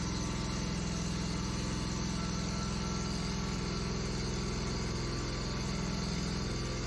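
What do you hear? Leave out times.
Hustler Trimstar walk-behind mower's engine running steadily just after starting.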